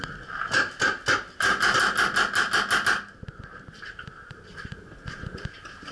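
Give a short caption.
Paintball marker firing: two single shots.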